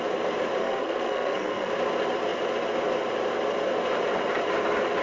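Small tabletop drill press switching on at its slowest speed and running steadily as a 1-inch bit drills into a metal pulley hub.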